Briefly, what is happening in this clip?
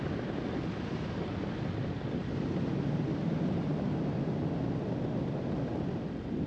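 Paramotor engine and propeller running steadily under a haze of wind noise.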